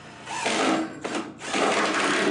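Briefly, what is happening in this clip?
Cordless drill driving a screw through a metal bracket into a wooden block, running in three bursts.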